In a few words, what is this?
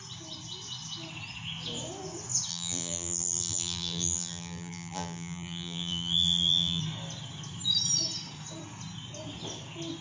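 bird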